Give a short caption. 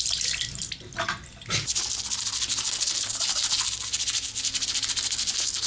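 Teeth being brushed hard with a manual toothbrush.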